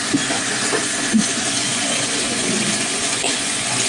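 Chicken, bacon and zucchini frying in a cast-iron pan: a steady sizzle, with a few sharp clicks of tongs against the pan.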